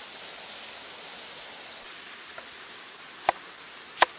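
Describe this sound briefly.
Steady rushing of a nearby waterfall and stream.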